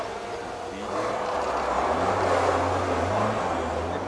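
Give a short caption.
Mitsubishi Lancer Evolution rally car's turbocharged four-cylinder engine approaching on a snowy stage.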